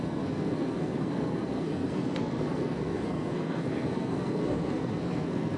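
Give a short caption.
Steady cabin noise inside an Airbus A300 rolling on the ground at low thrust: a constant low rumble from the engines and the wheels on the pavement, with a faint steady high whine, and no spool-up to takeoff power.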